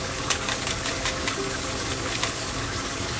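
Chicken pieces simmering in broth in a nonstick pan on a gas burner: a steady bubbling hiss with a few faint clicks.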